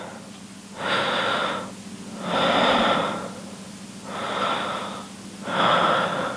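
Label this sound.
breathing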